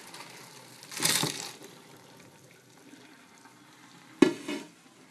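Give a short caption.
Hot water and noodles being poured from a pot into a colander in a stainless steel sink, splashing.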